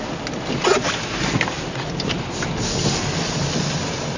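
Road noise inside a car moving on wet roads, with a louder hiss from about three seconds in that lasts over a second, and a few light knocks as the camera is handled.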